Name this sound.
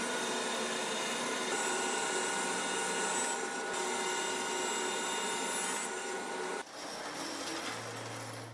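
thickness planer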